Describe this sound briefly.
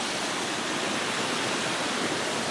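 Water of a small waterfall pouring over rock into its stream: a steady rush of falling water.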